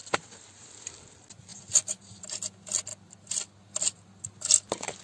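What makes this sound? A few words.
metal clinks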